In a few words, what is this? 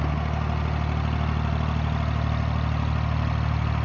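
tractor engine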